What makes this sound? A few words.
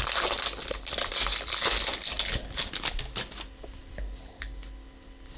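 foil wrapper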